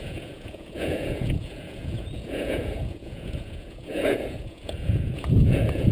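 Mountain bike riding over a rough gravel track: tyres crunching on stones and the bike rattling, with a rhythmic swell about every second and a half and heavier rumbling bumps near the end.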